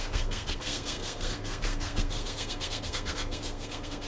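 A wide flat brush scrubbing oil paint onto a stretched canvas in rapid back-and-forth strokes, a dry rubbing swish with each pass.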